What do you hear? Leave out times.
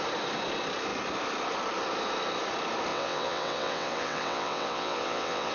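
Small engine of a riding crop sprayer (AP1) running steadily as it drives along the rows spraying pesticide.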